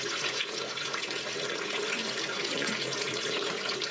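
Bathtub tap running steadily, water pouring into the tub.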